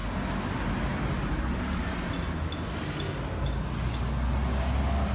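Street traffic ambience with a passing vehicle's low rumble building toward the end. A brief cluster of high chirps sounds at the start, and a few faint high ticks come around the middle.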